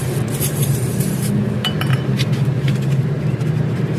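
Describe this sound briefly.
Scattered light clicks and clinks of hand work at a truck's rear differential cover, over a steady low hum.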